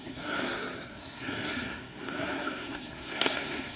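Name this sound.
footsteps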